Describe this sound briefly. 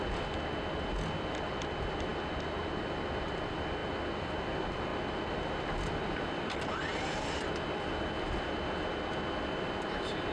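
Steady cabin noise in a Boeing 747-400ERF cockpit during the landing roll-out.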